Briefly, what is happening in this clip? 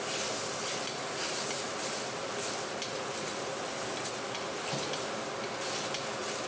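Stir-frying in a wok: a steady sizzle under scattered clicks and scrapes of a wooden spatula against the wok as eggplant and pork are tossed in their sauce.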